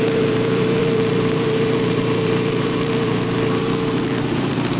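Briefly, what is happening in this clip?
Steady mechanical hum of a running motor over background hiss.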